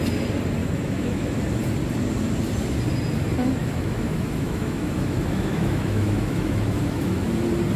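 Steady low rumble of city background noise, with no single event standing out.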